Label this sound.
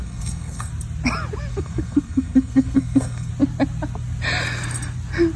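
laughter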